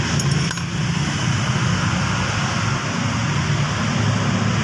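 Steady low drone of an idling engine, with a few light clicks about half a second in.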